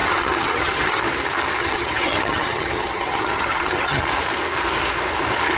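A metal spoon stirring grated carrot and sugar in a pot, scraping against the pot a few times over a steady low hiss.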